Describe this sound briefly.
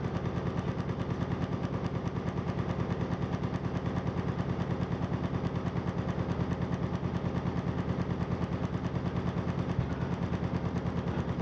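Excavator-mounted hydraulic breaker hammering concrete in rapid, steady blows without a pause, over the steady running of the machine's diesel engine.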